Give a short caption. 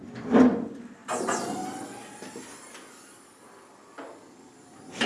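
Triumph Spitfire's steel tilting bonnet being handled and swung open.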